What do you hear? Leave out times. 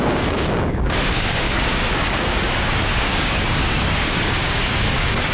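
Wind rushing over the microphone of a camera carried on a moving motorbike.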